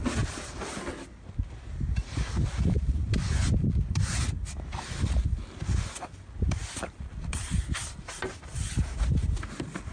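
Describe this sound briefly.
Snow brush sweeping and scraping snow off a car's hood and windshield in irregular rubbing strokes, with a few sharp knocks along the way.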